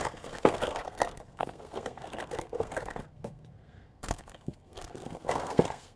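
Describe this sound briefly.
Plastic bag crinkling and rustling as a hand rummages through it for salvaged key fob donor boards.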